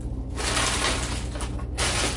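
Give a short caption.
Handling and packaging noise as kitchen items are unpacked.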